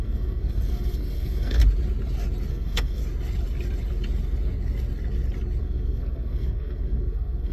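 Steady low rumble of a car idling, heard from inside the cabin. A thump sounds a little over one and a half seconds in, and a short click about a second later.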